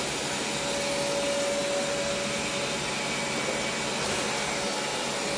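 Roborock S6 robot vacuum running: a steady whir of its suction fan and brushes, with a steady whine that comes in about half a second in.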